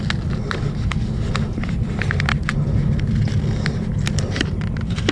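Thin black plastic seedling cell pack crackling and clicking as it is squeezed and flexed to pop a pepper seedling's root ball out of its cell: irregular sharp clicks, thickest about two seconds in and again about four seconds in, over a steady low rumble.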